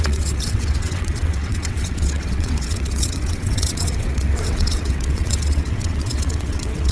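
Wheelchair rolling over a hard floor with a steady low rumble, while the metal clips, rings and pull bar of a dog's pulling harness rattle and click.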